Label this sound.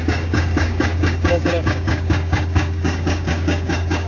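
knocking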